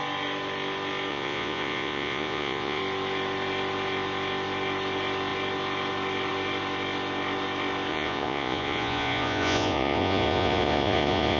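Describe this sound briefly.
dev.a automatic film processor running: a steady machine hum made of several steady tones.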